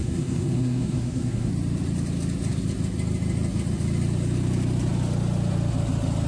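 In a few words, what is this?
engine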